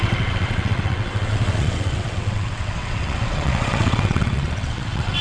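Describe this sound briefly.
Bajaj Avenger 220's single-cylinder engine running steadily under way.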